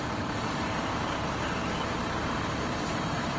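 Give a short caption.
Fire apparatus engine and pump running steadily, with a continuous hiss, while water is put on a burning car.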